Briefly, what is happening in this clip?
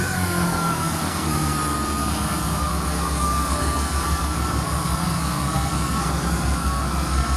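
Chiltern Railways Class 165 diesel multiple unit pulling away under power.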